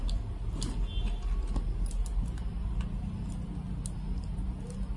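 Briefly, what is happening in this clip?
Scattered light clicks of beads knocking together as strands of beads on wire are handled and adjusted, over a steady low hum.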